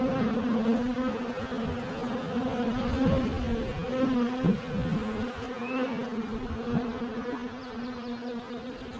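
Honey bees buzzing in flight around a hive entrance: a steady hum that wavers as individual bees pass close, fading near the end.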